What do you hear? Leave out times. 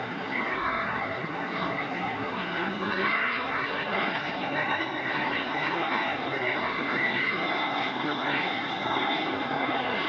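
Dassault Falcon 2000 business jet's twin CFE738 turbofans at takeoff power: a steady jet roar with whining tones that slowly fall in pitch as it rolls down the runway and climbs away.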